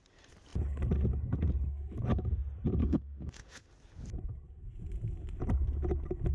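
Deep rumbling handling noise and rustling from a player moving through tall dry grass with gear rubbing against a body-worn action camera, with a few sharp clicks scattered through it.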